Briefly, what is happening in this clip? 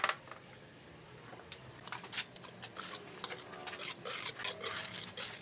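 Steel trowel scraping and clicking on wet cement mortar and ceramic tile, with a rubber mallet tapping the tile top into place.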